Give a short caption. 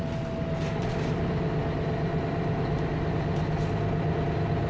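Mercedes-Benz Citaro O530G articulated bus's diesel engine running, heard from on board.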